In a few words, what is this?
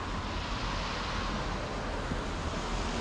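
road traffic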